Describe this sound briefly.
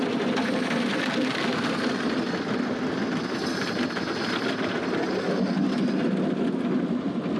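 Tunnel car wash working over a truck, heard from inside the cab: a steady noise of wash machinery and water hitting the body.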